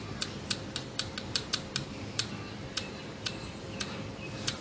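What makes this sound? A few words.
screwdriver tapping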